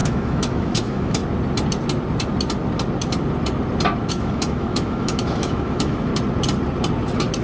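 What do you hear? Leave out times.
Diesel shunting locomotive idling with a steady low rumble while it is uncoupled from its carriages.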